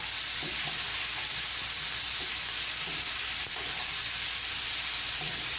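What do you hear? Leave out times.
Bamboo shoots and chicken sizzling in a frying pan.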